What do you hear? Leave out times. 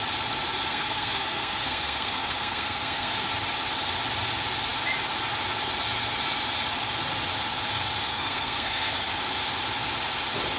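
CO2 laser cutting machine running while it cuts fabric: a steady airy hiss with a steady whine underneath.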